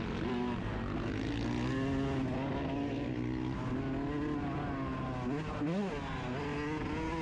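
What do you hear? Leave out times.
Yamaha YZ125 two-stroke dirt bike engine running hard under a rider, its pitch climbing and falling with throttle and gear changes.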